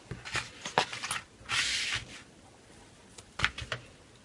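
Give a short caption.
Hands handling cardstock and a roll of adhesive tape: scattered light taps, clicks and paper rustles.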